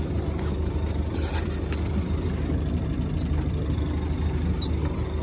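Fishing boat's engine idling, a steady low rumble.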